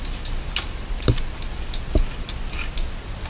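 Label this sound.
computer mouse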